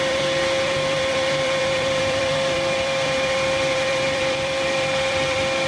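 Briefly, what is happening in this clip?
Machinery running steadily: an even, loud hum with several constant whining tones over it, unchanging throughout.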